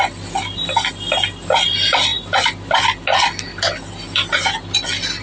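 Wire whisk beating thick cake batter in a bowl: faint quick ticks and taps as the wires knock the bowl, about three or four a second, unevenly spaced.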